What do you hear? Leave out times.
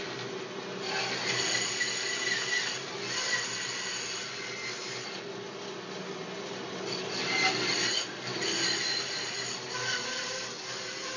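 Bandsaw running with its blade cutting curves through a thick wooden block, a steady whine under the rasp of the cut, which rises and falls as the wood is fed, with a few brief lulls.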